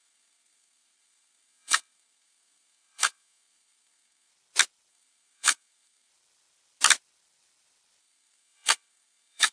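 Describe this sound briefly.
Computer mouse clicks.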